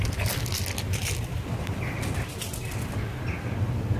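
Two small dogs scuffling on a mesh reclining garden chair: a quick run of scratchy rustles and clicks in the first second and a half, then fainter scattered scuffles, over a low wind rumble on the microphone.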